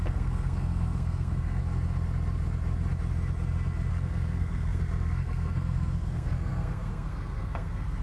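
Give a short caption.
Triumph Stag's 3.0-litre V8 idling steadily, freshly rebuilt with new timing chains and head gasket and running pretty well.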